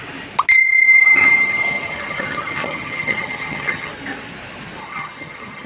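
A single high, bell-like ding a little over half a second in, one clear tone that rings out and fades over about a second. A steady background hiss runs underneath.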